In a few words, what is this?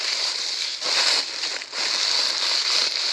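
dry leaves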